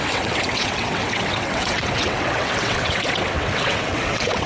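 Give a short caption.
Shallow stream running over stones: a steady rushing hiss with scattered small ticks.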